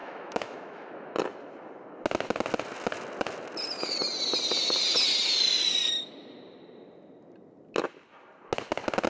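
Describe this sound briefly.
A 96-shot, 0.8-inch consumer fireworks cake firing.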